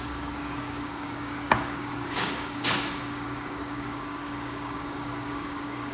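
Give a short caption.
Steady electrical hum of an induction hob heating a nonstick frying pan.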